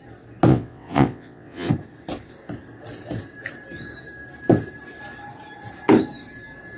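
A fork clicking and knocking against aluminium foil as it picks up loaded fries, about six sharp hits, the loudest about half a second in and near the end.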